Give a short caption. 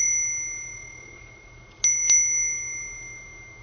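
A miniature gold bell keychain rung by hand, giving a clear high chime.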